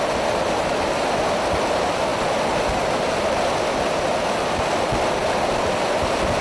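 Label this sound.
jet aircraft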